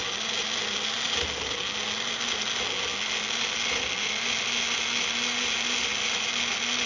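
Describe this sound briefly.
Small personal blender running steadily at full speed, its motor whirring loudly as it crushes frozen dark cherries with almond milk, dates and cocoa into a thick ice-cream mix.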